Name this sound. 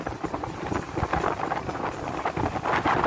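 boat engine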